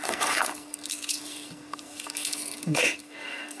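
A plastic torch is pulled out of its strap in a zip-up tool case and handled, giving a few light clicks and knocks, most of them in the first second and another near the end. A faint steady hum sits under it.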